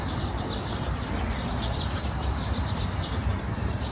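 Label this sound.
bird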